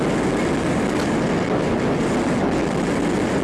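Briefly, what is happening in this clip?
Airliner's jet engines heard from inside the cabin during the takeoff roll.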